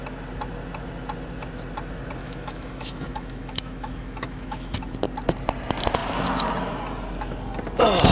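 Inside a stopped Dodge Challenger, a steady engine-idle hum runs under repeated sharp ticking from the indicator flasher. Near the end a sudden, louder rush of noise comes in.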